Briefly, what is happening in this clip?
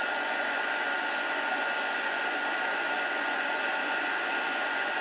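Craft heat tool (embossing heat gun) running steadily, a rush of hot air with a steady high whine, melting clear embossing powder on stamped ink.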